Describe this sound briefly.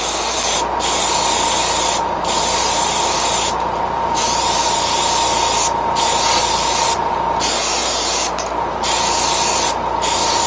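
Airbrush spraying paint in short passes, its hiss cutting off and starting again many times as the trigger is released and pressed.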